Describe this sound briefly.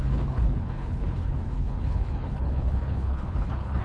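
Road traffic close by.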